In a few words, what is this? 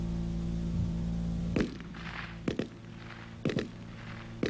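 automatic rifle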